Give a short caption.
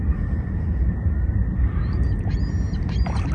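Steady low wind rumble on the microphone.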